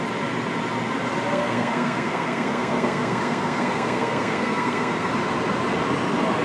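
Sydney Trains Waratah (A set) double-deck electric train, set A62, moving along an underground station platform. Steady running noise with a few steady whining tones from the train.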